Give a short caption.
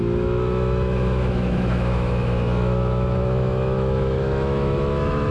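Suzuki SV650's 645 cc V-twin engine heard onboard at race pace.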